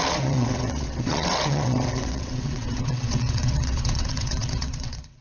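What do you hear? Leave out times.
Car engine revving loudly.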